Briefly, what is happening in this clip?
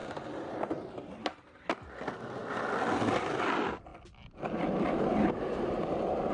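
Skateboard wheels rolling over rough concrete.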